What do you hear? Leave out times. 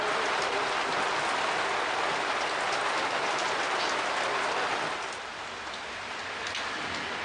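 Heavy thunderstorm rain pouring down, with sharp drop ticks spattering on nearby surfaces.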